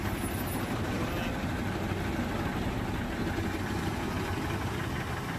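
Volvo articulated dump truck's diesel engine running steadily under load as it churns through deep mud, with its wheels throwing up mud and sand.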